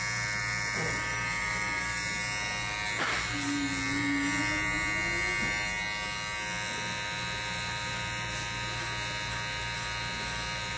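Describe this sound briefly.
Cordless electric hair clippers buzzing steadily while trimming the hair at the nape and neckline, with a few sharp clicks.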